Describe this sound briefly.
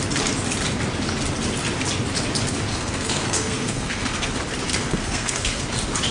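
Heavy rain falling on a derelict building, a steady hiss with many scattered sharp drips and taps.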